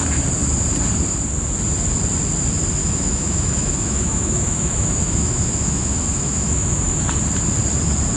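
Tropical forest insects droning: a steady high drone, with a second, lower trill that starts and stops every second or two. A low rumble runs underneath.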